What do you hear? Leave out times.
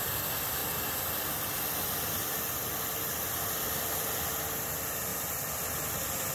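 John Deere CS690 cotton picker running in the field.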